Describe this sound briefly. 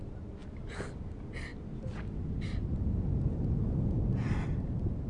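A woman's ragged, gasping breaths after delivering a stillborn baby.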